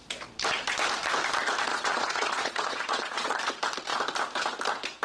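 Audience applauding: a few scattered claps, then full applause from about half a second in, which stops fairly abruptly near the end.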